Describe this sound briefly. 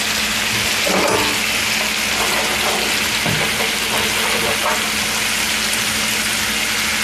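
Chicken breasts frying in butter and a reducing red-wine pan sauce, a steady sizzle throughout.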